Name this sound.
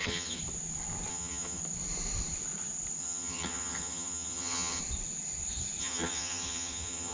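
insects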